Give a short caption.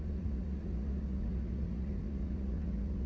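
Steady low electrical or mechanical hum with a faint hiss, the background noise of the room.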